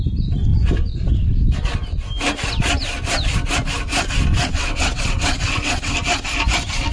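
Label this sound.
handsaw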